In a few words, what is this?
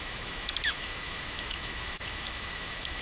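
ambience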